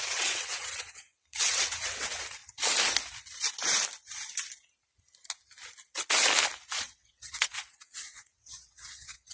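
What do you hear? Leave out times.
Dry leaves and undergrowth rustling and crunching in irregular bursts, as someone walks through a banana grove.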